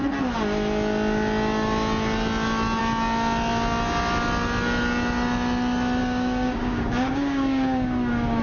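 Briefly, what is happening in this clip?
Racing car's engine heard from inside its stripped cabin, run hard at high revs around a circuit.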